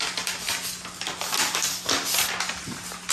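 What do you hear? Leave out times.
Plastic-wrapped rolled diamond-painting canvas being handled and laid on a wooden table: rustling of the wrap with several light knocks and taps, over a faint steady hum.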